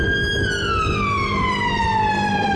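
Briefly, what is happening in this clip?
Police car sirens passing.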